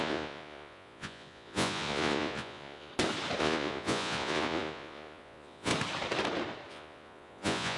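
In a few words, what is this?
fireworks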